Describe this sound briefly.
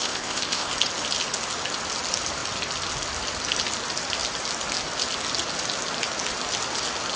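Steady rain falling: an even hiss thick with many small, separate drop hits.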